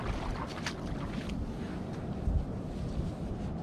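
Steady wind rumbling on the microphone, with ocean surf behind it.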